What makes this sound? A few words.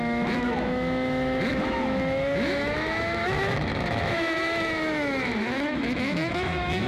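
racing engines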